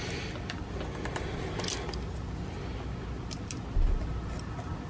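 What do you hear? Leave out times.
Scattered handling noises of vinyl-wrapping work.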